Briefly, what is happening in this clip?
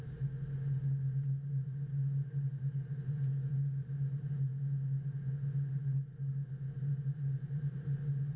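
Steady flight-deck noise inside a Boeing 777-200 on approach: a constant low hum of airflow and engines, with fainter steady tones above it and a few faint clicks.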